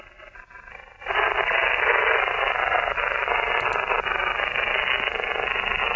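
Upper-sideband static from a shortwave receiver tuned to the 27 MHz CB band: a thin, narrow hiss with no voice on it. It is faint for about the first second, then comes back steady.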